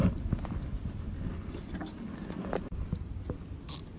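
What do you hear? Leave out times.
Handling a spinning rod and reel.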